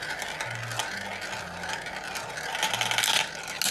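Glass marble rolling round the plastic funnel of a marble run, a steady whirring roll. Near the end come two bursts of sharp clattering clicks, the loudest sounds here.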